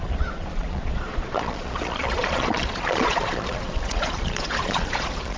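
River water splashing in a run of small, irregular splashes and drips through the middle, over a low rumble of wind on the microphone.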